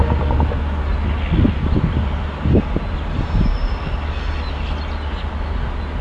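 EMD WDP4 diesel locomotive running with a steady low engine rumble. The tail of its horn fades out just after the start, and a few heavy knocks come about one and a half to two and a half seconds in.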